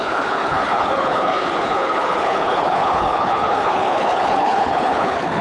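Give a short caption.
Crowd of fight spectators shouting and cheering, many voices overlapping into a steady din, with single shouts held above it.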